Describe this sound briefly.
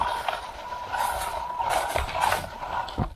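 WLtoys 144001 RC buggy's brushed electric motor and drivetrain whining in bursts as the throttle is worked, heard from a camera mounted on the car, with the chassis rattling and tyres churning over rough leaf-strewn ground. The whine cuts out briefly several times when the throttle is let off.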